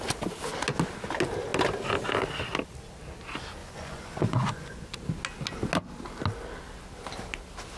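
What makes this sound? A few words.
knocks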